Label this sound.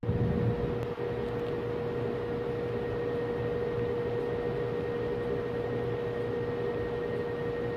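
hum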